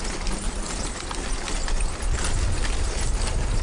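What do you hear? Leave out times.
Bicycle clattering and rattling over the rough wooden plank deck of an old trestle bridge, with many quick knocks over a low rumble.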